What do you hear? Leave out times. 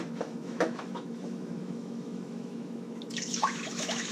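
Orange juice poured from a plastic measuring cup into a stainless steel bowl.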